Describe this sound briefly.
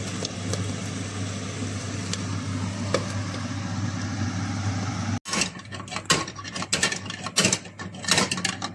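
Champignon mushrooms and peperoni cruschi frying in a nonstick pan, sizzling and crackling with scattered pops, over a steady low hum.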